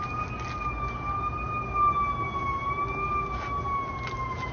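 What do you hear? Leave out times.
Emergency vehicle sirens wailing, slowly rising and falling over and over.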